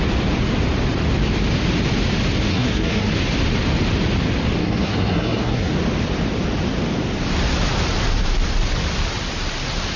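Ocean surf breaking on the shore: a steady wash of water noise that swells about seven and a half seconds in, then eases off near the end.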